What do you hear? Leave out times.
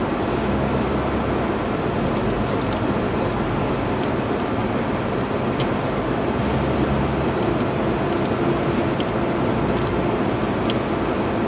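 Steady low running noise of a car moving slowly, heard from inside its cabin: engine hum and tyre noise.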